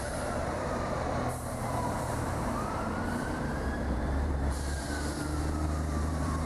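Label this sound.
siren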